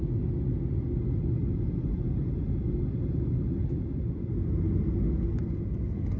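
Steady low rumble of cabin noise inside a Boeing 737 airliner in flight, dipping briefly about three and a half seconds in.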